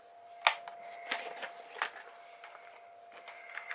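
Handling noises as a paperback book is picked up: several sharp taps and clicks with paper rustling between them, over a faint steady hum.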